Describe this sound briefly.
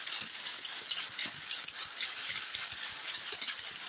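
Power looms weaving: a dense, steady clatter of rapid knocks and clicks from several looms running at once.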